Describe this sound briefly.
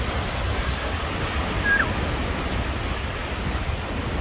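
Wind through a leafy forest canopy, a steady rustling hiss over a low rumble of wind on the microphone.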